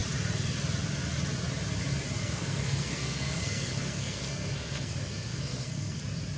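Steady low mechanical rumble with an even hiss over it, like a motor vehicle engine running in the background, unchanging throughout.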